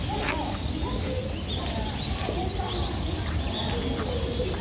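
Birds chirping and calling in the trees, many short calls scattered through, over a steady low outdoor rumble.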